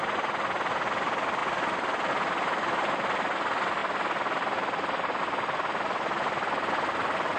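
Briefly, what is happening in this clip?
Steady engine and rotor noise of a helicopter, heard from aboard, running evenly with a few faint held tones.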